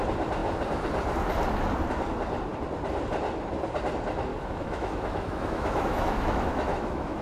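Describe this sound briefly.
Train running on rails: a steady rumble with the clickety-clack of wheels over rail joints.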